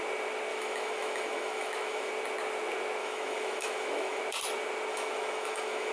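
Computer mouse clicking over a faint steady hiss: a few light ticks, a small click a little under four seconds in, then one sharp, louder click about half a second later.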